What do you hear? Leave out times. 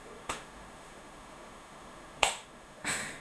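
A few sharp clicks.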